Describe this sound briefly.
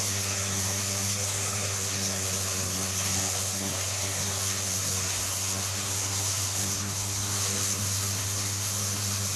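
International Farmall 806 tractor engine running steadily under load, pulling a PTO-driven forage harvester that is chopping standing corn. The harvester runs behind it, and the combined sound holds even and loud with a strong low engine note throughout.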